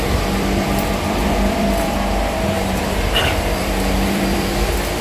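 Siemens C651 metro train running, heard from inside the passenger car: a steady low rumble of wheels on track with the traction motors' steady whine over it.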